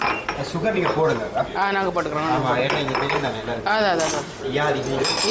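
Glasses of chai set down on ceramic saucers, clinking several times, with people talking throughout.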